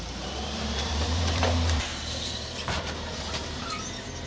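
Natural-gas garbage truck's engine running low and heavy, its hum swelling for about two seconds and then dropping off suddenly, followed by a steadier idle with a few sharp knocks.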